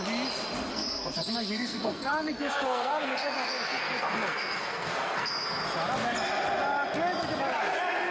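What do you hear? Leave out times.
A basketball bouncing on a hardwood gym floor during live play, with players' shoes squeaking in short chirps, all echoing in a large sports hall.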